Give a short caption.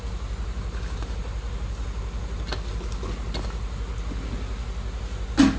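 A steady low hum with a fast, even flutter.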